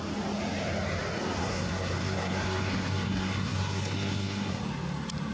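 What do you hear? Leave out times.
A motor vehicle passing.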